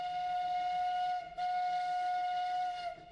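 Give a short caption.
Metre-gauge steam locomotive blowing its whistle.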